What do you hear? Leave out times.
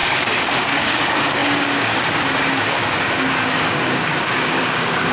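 HO-scale model coal train rolling over a model truss bridge: a steady rattle of small metal wheels on the track, with faint clicks.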